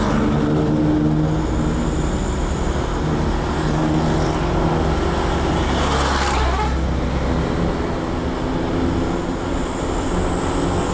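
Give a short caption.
Vehicle engine running steadily at road speed, with tyre and road rumble.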